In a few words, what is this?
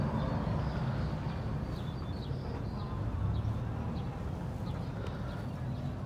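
birds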